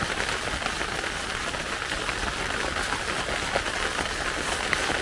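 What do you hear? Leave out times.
Steady rain falling, heard as a continuous even hiss.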